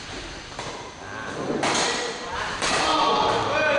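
Badminton racquets striking a shuttlecock during a rally: two sharp hits about a second apart, followed by people's voices in the hall.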